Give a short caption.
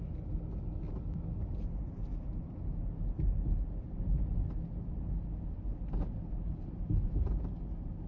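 Car cabin noise while driving: the engine and tyres on the road make a steady low drone, with a few light knocks.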